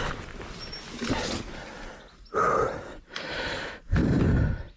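A mountain biker groaning and breathing hard after a crash, in three loud bursts, the strongest about four and a half seconds in.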